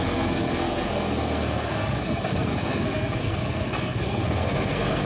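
Heavy container truck's diesel engine running steadily at low revs as the truck turns slowly, with a steady low hum throughout.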